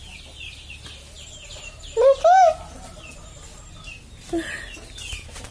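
Chicks peeping over and over in short high falling chirps, with one louder two-note call a little over one and a half seconds in.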